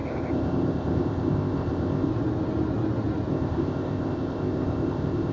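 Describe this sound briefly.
Steady hum and hiss of equipment and ventilation in a CT scanner control room.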